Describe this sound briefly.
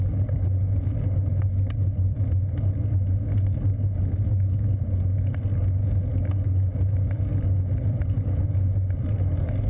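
Steady low rumble of wind buffeting and road vibration picked up by a seat-post-mounted GoPro Hero 2 in its housing as the bicycle rolls along a paved trail.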